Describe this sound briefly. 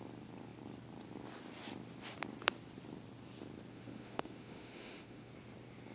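A cat purring steadily. A few sharp clicks cut through it.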